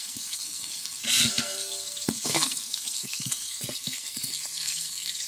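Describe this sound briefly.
Onions, mustard seeds and curry leaves sizzling in hot oil in an aluminium pot, a steady hiss.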